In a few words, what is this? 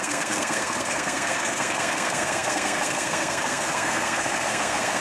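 aircraft engine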